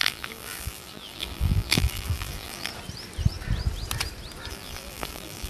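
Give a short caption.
Handling in dry brush: rustling of stems and leaves, low thumps on the microphone, and several sharp clicks or snaps spread through it.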